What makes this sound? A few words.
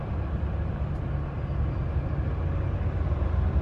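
car engine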